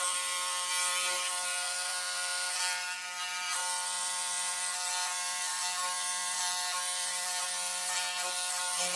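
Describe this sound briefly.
Wahl electric hair clipper buzzing steadily as it trims the hair along the back of a neck.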